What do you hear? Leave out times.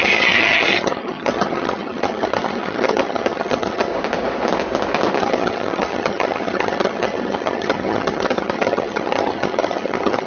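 Fireworks display: a rapid, continuous barrage of bangs, pops and crackles.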